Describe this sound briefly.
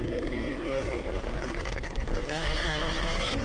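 Yamaha RX-King two-stroke single-cylinder engine pulling hard under way.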